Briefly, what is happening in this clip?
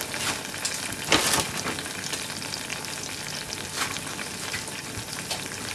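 Vegetable tempura in a watery, water-mixed batter frying in a small pan of oil: a quiet, steady sizzle. A few sharp clicks of chopsticks against the pan as the pieces are turned.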